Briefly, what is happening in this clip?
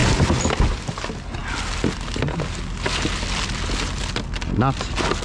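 Rubbish being rummaged through by a gloved hand in a dumpster: plastic bags and wrapping crinkling and rustling, cardboard boxes and bottles shifting, with frequent short knocks.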